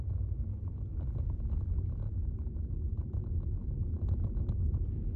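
Steady low rumble of a car's engine and tyres heard from inside the cabin while driving, with faint light ticks over it.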